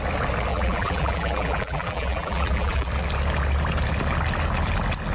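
Steady rush of running water over a low rumble.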